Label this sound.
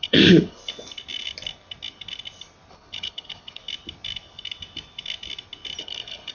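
cough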